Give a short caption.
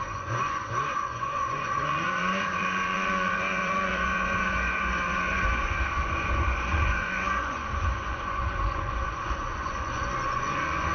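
1989 Arctic Cat Jag 440 fan-cooled two-stroke twin snowmobile engine under way.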